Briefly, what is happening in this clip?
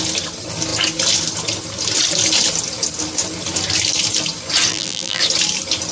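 Kitchen faucet running onto a hand squeezing a wet makeup sponge, water splashing into a stainless-steel sink; the splashing swells and fades several times.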